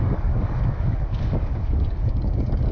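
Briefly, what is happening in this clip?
Steady wind rush over the camera microphone, mixed with the tyres of a gravel bike rolling over a dirt trail at about 20 km/h, with a few light clicks from bumps.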